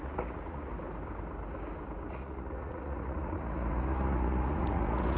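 Diesel engine of a Komatsu D31P bulldozer running steadily under work, growing louder over the last two seconds, with a few faint clicks.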